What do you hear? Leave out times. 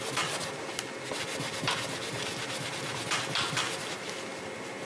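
Cloth rubbing over a small metal disc on a tabletop: a quiet, soft scuffing with scattered light clicks.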